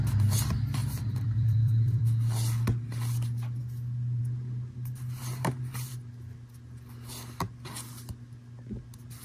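Pokémon trading cards being slid off the front of a hand-held stack one after another, with papery scraping swishes and small ticks. Under them is a low steady hum that fades over the first half.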